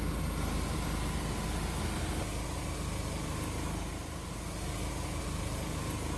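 Iveco Eurocargo army truck's engine running steadily at low speed. A continuous hiss comes from its high-pressure disinfectant sprayers.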